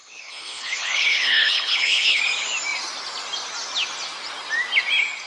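Birds chirping over a steady outdoor hiss; it fades in at the start and cuts off suddenly near the end.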